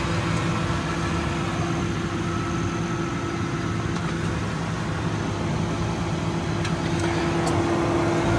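A steady machine hum with a constant low drone and a steady mid-pitched tone.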